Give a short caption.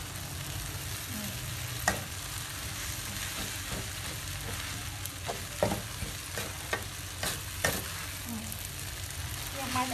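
Glass noodles with shrimp and vegetables sizzling as they are stir-fried in a metal wok, a spatula scraping through them and now and then knocking sharply against the pan.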